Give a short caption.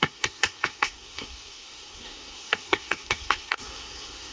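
Knife carving a block of wood.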